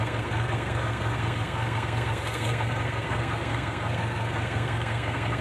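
Fishing boat's engine idling with a steady low hum.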